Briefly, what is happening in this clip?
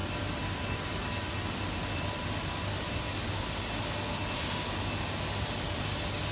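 EPDM rubber extrusion and microwave vulcanization line running: a steady machinery rush with a low hum and a few thin, steady whines.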